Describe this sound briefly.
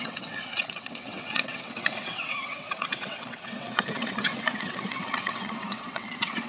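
Battery-powered children's ride-on 4x4 toy car driving: a whine from its electric drive motors that wavers and rises and falls in pitch, with tyre noise.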